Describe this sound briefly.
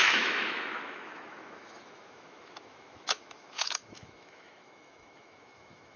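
A single .308 Winchester rifle shot.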